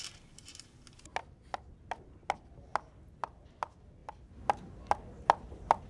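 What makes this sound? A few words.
pen tapping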